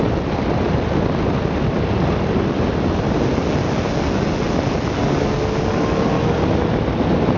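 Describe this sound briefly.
Wind rushing over the microphone of a riding motorcycle, with the engine running underneath, steady throughout.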